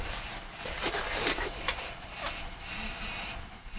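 Blue disposable gloves being pulled on by hand: rubbery rubbing and stretching, with two sharp snaps about one and a half seconds in.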